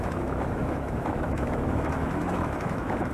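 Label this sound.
motorcycle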